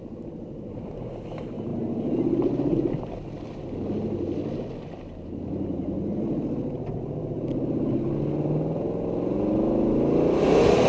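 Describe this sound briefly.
Supercharged Toyota 2UZ-FE V8 with long-tube headers, revving up and down repeatedly while the truck drives through mud.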